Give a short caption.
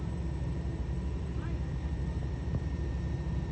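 Boat engine running steadily: a loud, unchanging low drone with a faint steady whine above it.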